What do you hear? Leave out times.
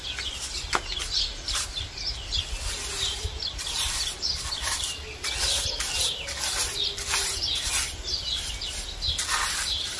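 Paintbrush dabbing and scrubbing lime wash into a rough, pitted stone window sill: faint, irregular scratchy brush strokes over a low background rumble.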